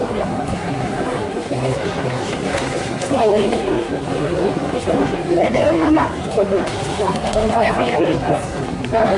Leuven, Belgique - Cobblestones
Many old streets of Leuven are made with cobblestones. Sound of bags on it, and after, a walk inside the market place.